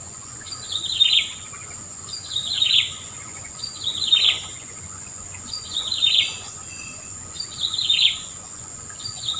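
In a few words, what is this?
bird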